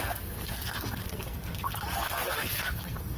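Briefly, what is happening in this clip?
Rice combine harvester's crawler tracks churning in soft, sticky paddy-field mud.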